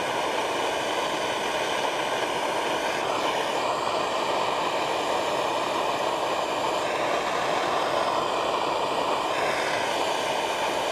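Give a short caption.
Propane torch burning with a steady hiss as its flame heats a copper pipe joint for soldering. The pitch of the hiss shifts several times.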